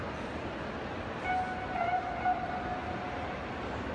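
Steady background noise of a large sports hall with spectators, and a held, steady high-pitched tone, like a long call or horn, starting about one and a half seconds in and lasting about two seconds.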